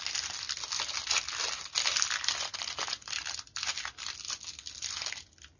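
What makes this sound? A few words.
plastic wrapper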